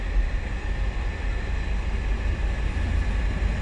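Container flat wagons of a freight train rolling past, a steady noise of steel wheels running on the rails.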